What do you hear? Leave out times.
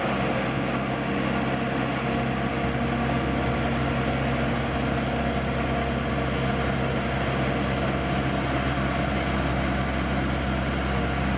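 Engine of a Maxxi WD3100 crawler rotavator running steadily under load, with a constant whine above its low hum, as it drives its rotary tiller through paddy mud.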